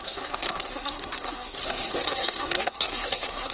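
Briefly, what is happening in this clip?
Continuous clatter and rattle of a mountain bike descending a rough dirt and root trail, heard through a camera mounted on the bike itself, with tyre noise and many small clicks and knocks from the shaking bike.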